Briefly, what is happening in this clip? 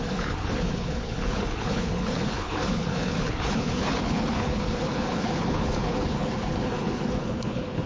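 Longboard wheels rolling steadily over pavement: a continuous low rumble with a faint steady hum and a few light clicks.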